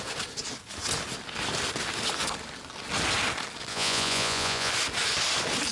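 Blue shop towel rustling and rubbing as it wipes a small metal gearbox shaft clean: soft, uneven strokes, the loudest about three seconds in.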